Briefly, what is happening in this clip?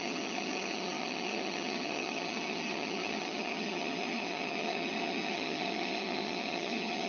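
Gas torch flame hissing steadily and evenly, with no change in pitch or strength.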